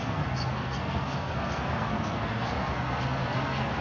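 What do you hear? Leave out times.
Open-air park ambience.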